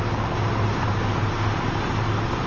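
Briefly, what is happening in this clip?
Cat D6N bulldozer's diesel engine running steadily under work, a loud, even low hum with no pauses or changes.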